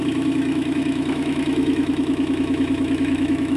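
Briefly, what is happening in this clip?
An engine running steadily at a constant speed, with no change in pitch or level.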